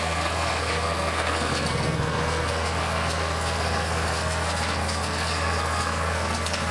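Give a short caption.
Tractor engine running steadily under load, driving a Seppi mulcher as it shreds scrub and small trees, a dense, continuous machine noise with a strong low hum.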